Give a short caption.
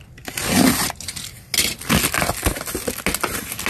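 Packaging being handled during an unboxing: crinkling, rustling and tearing with many small irregular knocks.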